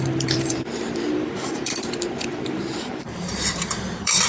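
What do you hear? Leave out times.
A person slurping instant noodles and chewing with wet mouth clicks, close to the microphone.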